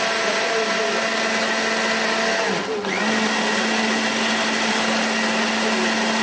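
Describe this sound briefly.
Electric countertop blender running, pureeing chunks into juice.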